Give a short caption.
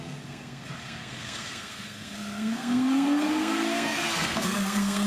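Audi Coupe quattro engine revving hard again and again, its pitch climbing under acceleration and dropping on lift-off and braking, as the car is thrown through tight turns.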